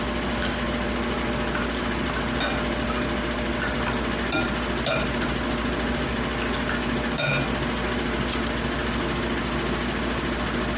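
Eating sounds: a few soft, scattered smacks and clicks of chewing seafood, the loudest about seven seconds in, over a faint steady room hum.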